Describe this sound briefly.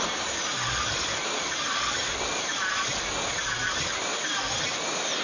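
Handheld electric power tool running in bursts on wood: a few light knocks first.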